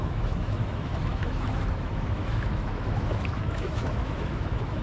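Boat's engine running steadily as a low drone, with wind on the microphone and the wash of water around the hull.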